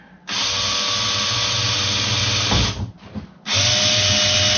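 Cordless drill boring pilot holes into sled runner strips, running steadily in two runs: the first ends in a short knock just under three seconds in, and after a brief pause the second starts near the end.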